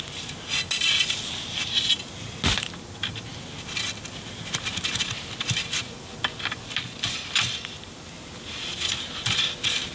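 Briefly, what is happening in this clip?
Metal tent pole clinking and knocking as it is handled: a scatter of sharp metallic clinks.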